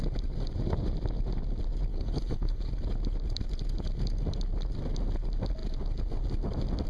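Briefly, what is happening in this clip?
Steady wind noise on the microphone, with the rattle and irregular knocks of a mountain bike rolling over a rough dirt trail.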